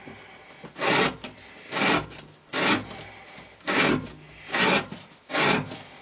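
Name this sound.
knife cutting rope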